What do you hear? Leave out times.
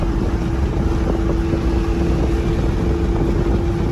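Lamborghini Aventador's V12 engine cruising at steady highway speed, heard inside the cabin as a steady drone over road and wind noise.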